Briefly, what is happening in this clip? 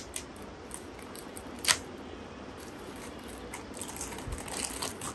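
Clear plastic packaging and a card header being handled and torn off a plastic toy motorbike: a few sharp clicks and snaps.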